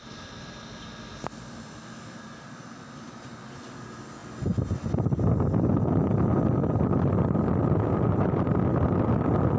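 Carrier window-type room air conditioner running: a steady hum with a single click about one and a half seconds in. A little before halfway, a much louder rushing noise of fan air takes over and holds steady.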